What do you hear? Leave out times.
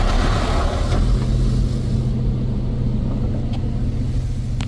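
High-pressure spray of a D&S IQ Genius Series touch-free car wash hitting the car, heard from inside the cabin, over a steady low hum.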